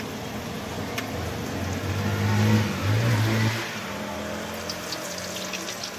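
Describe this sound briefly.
Chicken-and-lentil shami kebab patties sizzling in oil on a flat griddle.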